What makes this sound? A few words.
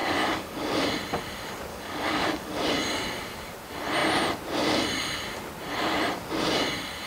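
breathing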